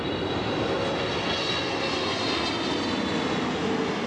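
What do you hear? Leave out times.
Boeing 777 twin-jet on landing approach passing low overhead: a high engine whine that falls in pitch as it passes.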